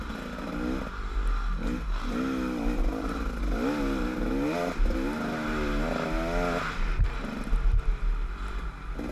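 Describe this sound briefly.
Dirt bike engine heard from on the bike, revving up and falling back again and again as the rider works the throttle along the trail. A few sharp knocks cut in along the way.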